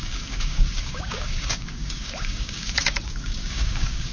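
Handling noise from a turtle trap being hauled up and checked: a quick run of clicks and rattles about three seconds in, over a steady low rumble.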